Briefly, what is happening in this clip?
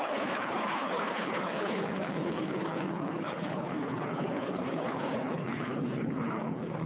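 Fighter jet's engines heard from the ground as it flies past overhead: a loud, steady rushing jet noise.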